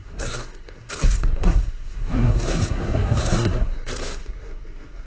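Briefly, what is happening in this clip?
A wine taster sipping red wine and drawing air through it in the mouth.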